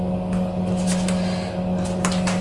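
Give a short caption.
A fork pricking puff pastry squares on a parchment-lined baking tray, a few light sharp taps, over a steady low hum.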